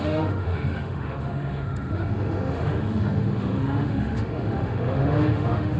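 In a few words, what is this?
race car engines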